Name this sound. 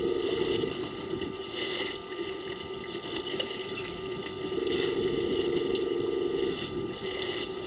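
camera motor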